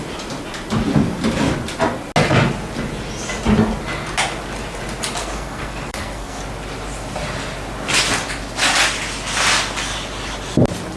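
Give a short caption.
An oven door opens and a metal baking tray is drawn out of the oven with knocks and clatters, and an oven knob is turned.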